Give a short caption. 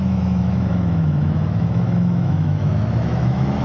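Motorcycle engine running steadily on the open road.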